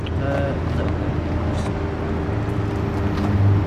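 A steady low hum and rumble of background noise, with a brief snatch of a voice about half a second in.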